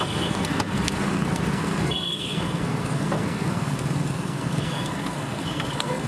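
Busy roadside ambience: steady traffic noise and background voices over a constant low hum, with a few scattered clicks.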